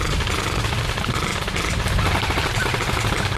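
Airsoft guns firing on full auto in repeated short bursts, a rapid clatter of shots.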